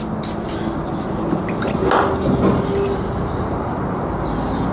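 A few quick strokes of a soft wire brush scrubbing a cleaned engine valve, then a steady background of traffic broken by one sharp knock about two seconds in as the wooden-handled brush is set down on the bench.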